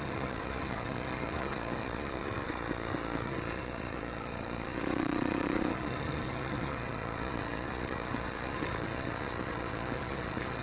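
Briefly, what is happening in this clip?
Motocross bike engine running as the bike is ridden.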